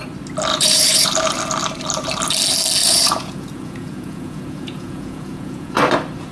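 Red wine poured from a bottle through a handheld LeVinRouge wine aerator into a wine glass: a rush of liquid with one steady pitch in it for about three seconds. About five and a half seconds in, a single sharp knock as the glass bottle is set down on the table.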